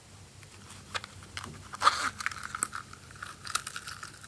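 A silicone pop-it fidget toy being handled and pressed by hand: scattered small clicks and crackles, one louder crunch about two seconds in, then more clicks over a faint thin tone.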